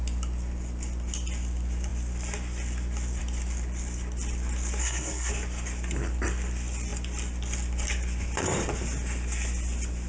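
Hands handling wires and a cardboard shoebox lid fitted with LED strips: small scattered clicks and rustles, with one louder knock about eight and a half seconds in. A steady low electrical hum lies underneath.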